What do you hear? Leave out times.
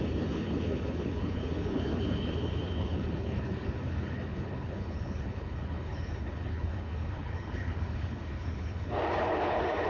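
Amtrak diesel passenger locomotive's horn, heard from well ahead of the train, sounding the grade-crossing signal: two long blasts, a short one.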